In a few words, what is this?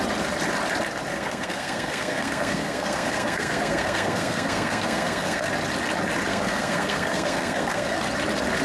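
running water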